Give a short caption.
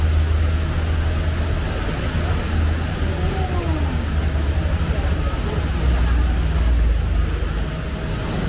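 Steady indoor ambience.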